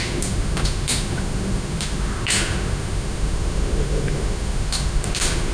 Corniglia - drops in railroad tunnel
water drops sipping from the ceiling of an abandoned railroad tunnel that curves under the village. (binaural)
La Spezia, Italy